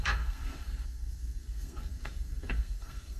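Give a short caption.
Scattered light clicks and taps from meter test probes and a clamp meter being handled and set against the metal terminals and cabinet of an air handler, about half a dozen sharp knocks in all, over a faint low steady hum.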